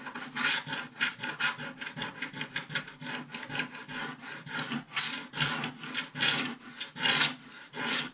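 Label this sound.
scratch stylus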